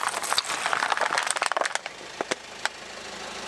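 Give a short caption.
A car creeping over and crushing plastic toys and bottles filled with water beads: about five separate bouts of cracking and crunching plastic, with a steady engine running between them.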